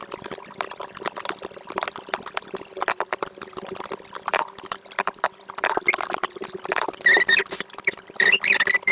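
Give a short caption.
Computer mouse and keyboard clicks, irregular and sometimes in quick runs, over a faint steady hum.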